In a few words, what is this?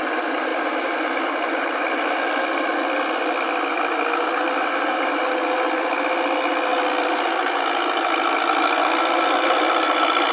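tractor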